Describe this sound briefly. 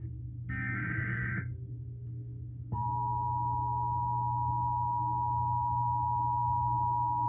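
Emergency Alert System header played through a stereo's loudspeaker.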